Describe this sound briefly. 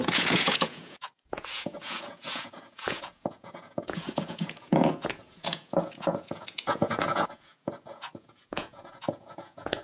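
Pencils scratching on paper in short, irregular spells of writing.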